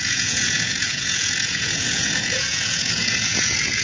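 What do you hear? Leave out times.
Small DC motor and plastic gearbox of a solar-powered toy robot T-Rex whirring steadily as it walks, started the moment its solar panel is uncovered and the sunlight powers it.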